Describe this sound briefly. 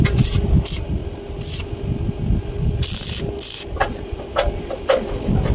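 Steel stair treads being handled and set against a round steel pipe column.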